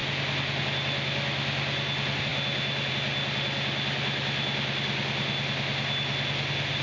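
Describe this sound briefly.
The diesel engine of CP 1901, a CP 1900-class diesel-electric locomotive, running steadily at idle during test running after heavy maintenance, with a constant high whine over the engine note.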